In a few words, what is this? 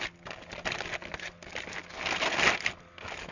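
rustling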